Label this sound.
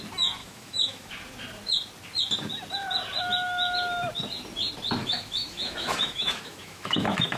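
chick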